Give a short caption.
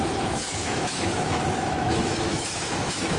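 Rotary pouch packing machine running while it fills and seals microwave popcorn bags.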